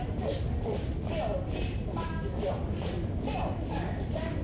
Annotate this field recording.
in the Park, Beat the foot, Many elderly people do aerobics, Zoom H2n MS+XY